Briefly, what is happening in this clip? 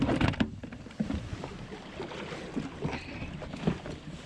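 A kayak paddle dipping and pulling through the water in repeated splashing strokes, with water sloshing around the hull.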